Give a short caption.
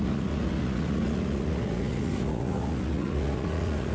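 ATV engine running under throttle while riding, its pitch rising and falling as the rider works the throttle.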